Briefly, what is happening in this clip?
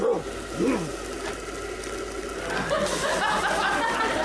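Brief non-word vocal sounds and chuckling-like voice over a steady background hiss, ending in a loud short exclamation.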